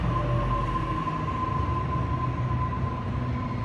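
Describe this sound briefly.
Sydney Trains Waratah electric train alongside the platform, its equipment giving a steady high whine over a low hum.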